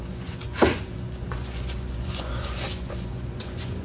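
Steady low hum of room tone, with one sharp click about a second in and a few faint ticks.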